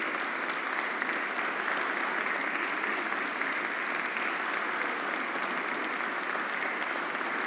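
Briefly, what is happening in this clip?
Audience applause, joined by the choir clapping.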